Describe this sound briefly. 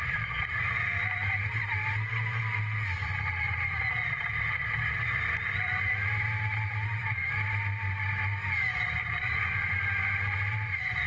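Off-road buggy's engine running under load on a dirt track, heard from on board. Its pitch rises and falls again and again as the throttle is opened and eased off.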